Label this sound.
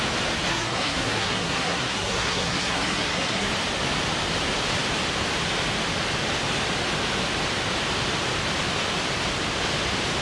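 waterfall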